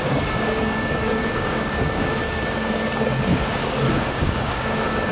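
Boat under way: a steady rush of water and wind, with a steady motor hum underneath.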